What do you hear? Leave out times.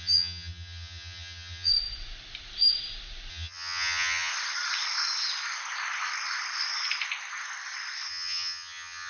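Daurian redstart calling.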